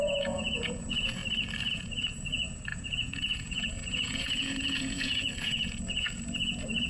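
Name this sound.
cricket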